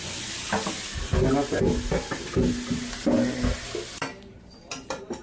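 Steady sizzling hiss of food cooking on the stove, with a few knocks. The hiss cuts off suddenly about three and a half seconds in, leaving a few light clicks.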